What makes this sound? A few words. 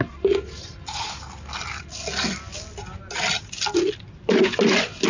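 concrete mix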